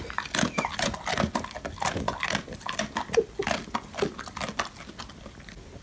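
A dog chewing a crunchy treat: quick, irregular crunches and mouth clicks that stop about five seconds in.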